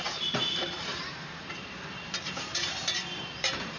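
Metal spatula scraping and clinking against a large iron pan as thick curry is scraped out onto a steel plate, with several sharp clinks spread through it. A steady low hum runs underneath.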